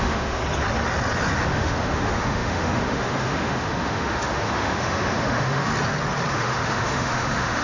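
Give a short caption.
Scania R500 Topline lorry's V8 diesel engine running loudly and steadily as the tractor unit pulls a box trailer.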